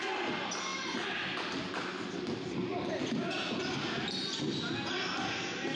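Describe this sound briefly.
Basketball being dribbled and bounced on a hardwood court during live play, with sneakers squeaking and indistinct shouts from players and bench, echoing in a large gym.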